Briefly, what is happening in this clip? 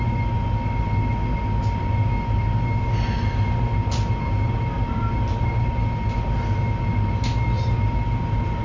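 Steady low hum inside the cabin of a CRH380B high-speed train standing at a platform.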